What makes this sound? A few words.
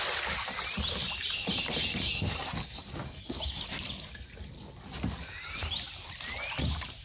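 kayak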